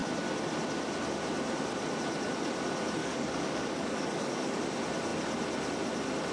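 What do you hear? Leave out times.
Strecker sheeter, a reel-to-sheet cutting machine, running: a steady, loud machine noise with a faint high whine held on one note.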